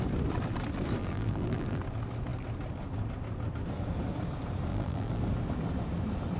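Steady low rumble of a small boat's motor running slowly as the boat creeps along a crab trotline.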